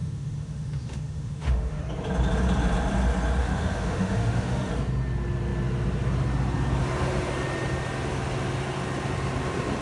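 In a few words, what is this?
diesel generator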